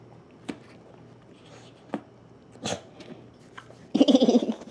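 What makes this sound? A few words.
pet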